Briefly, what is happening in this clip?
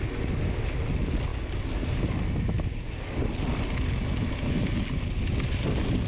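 Wind buffeting an action camera's microphone on a fast mountain-bike descent, a steady low rumble mixed with the rolling noise of tyres on a dirt trail, with a few sharp knocks from the bike over bumps.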